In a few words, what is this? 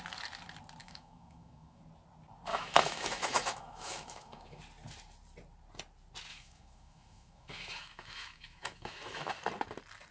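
foam beads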